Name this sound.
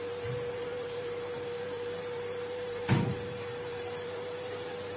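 vacuum cleaner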